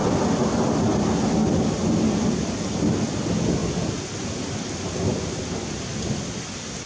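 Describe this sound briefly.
Thunderstorm: steady rain hiss.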